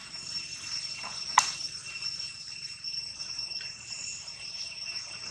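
Steady high-pitched drone of insects, two even tones held throughout, with one sharp short click about a second in.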